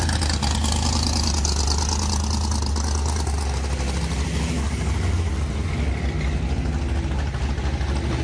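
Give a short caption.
V8-powered hot rods and custom pickups rumbling at low speed as they cruise slowly past.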